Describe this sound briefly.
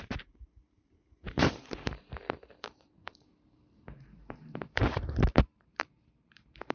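Gloved hands handling metal implant instruments, a hex driver being worked into an abutment: four short clusters of crackling, scraping clicks over a faint steady hum.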